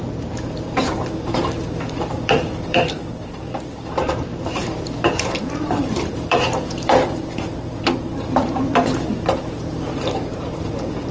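Spoon stirring a chickpea and coconut-milk mixture in a pan, with irregular clinks and knocks against the pan; the sharpest knocks come about two, two and a half and six and a half seconds in.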